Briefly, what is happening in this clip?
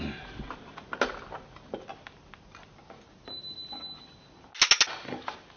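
Small metallic clicks and knocks as the steel pin, springs and frame of a DOC200 trap are worked by hand into alignment.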